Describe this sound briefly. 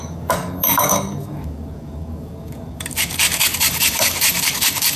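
Close-up eating sounds, mostly quiet over a low steady hum.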